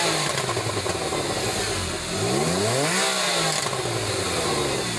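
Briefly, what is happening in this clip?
Porsche 991 Carrera S flat-six revved repeatedly while stationary.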